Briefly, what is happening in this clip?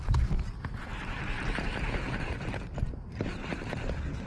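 Handling noise from a baitcasting reel and fishing line being worked by hand.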